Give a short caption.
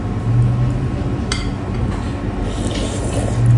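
A metal fork clinks against a glass bowl of pork thukpa noodle soup while noodles are lifted out.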